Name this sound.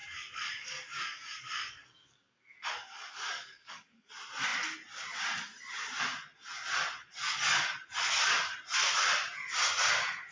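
scraping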